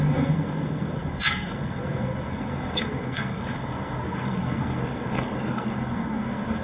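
A metal fork strikes a ceramic plate with a sharp clink that rings briefly, about one and a half seconds in, then taps it again more lightly a couple of seconds later.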